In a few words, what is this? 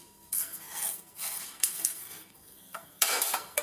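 kitchen utensils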